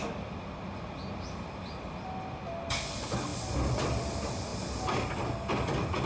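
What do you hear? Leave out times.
Hankyu electric train running along the track with a steady rumble.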